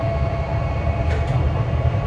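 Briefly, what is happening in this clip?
Docklands Light Railway train.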